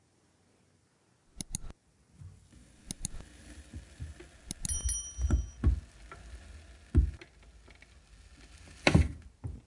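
Chef's knife cutting through a frozen ice cream loaf on a bamboo cutting board, starting about one and a half seconds in: scraping through the frozen cream and several knocks of the blade on the wood, with a brief metallic ring from the blade midway and the loudest knock near the end.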